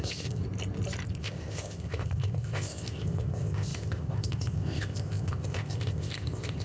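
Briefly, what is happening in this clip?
Close-miked wet chewing and slurping of cheese-coated noodles, with many small mouth clicks.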